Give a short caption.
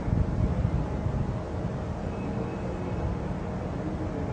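Outdoor camera audio dominated by a steady, uneven low rumble of wind buffeting the microphone, with a faint background haze.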